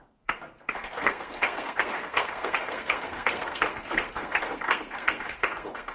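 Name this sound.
applause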